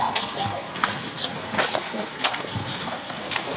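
Footsteps of two people walking along a street: an uneven run of sharp taps over street background noise.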